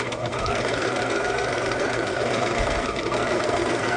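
Electric sewing machine running steadily as it top-stitches along the border of a cloth face mask, its motor hum and needle strokes even, with a brief slowing about three seconds in.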